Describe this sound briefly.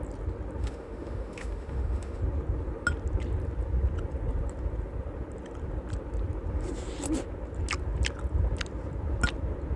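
A person chewing food close to the microphone, with many short sharp clicks and a metal spoon scraping against glass dishes now and then, over a steady low hum.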